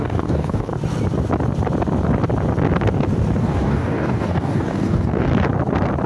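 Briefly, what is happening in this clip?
Steady, loud wind buffeting the microphone of a phone carried on a moving motorcycle, with the motorcycle's running and road noise underneath.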